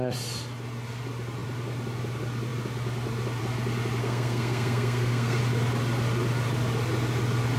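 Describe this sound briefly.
A steady low hum of background noise.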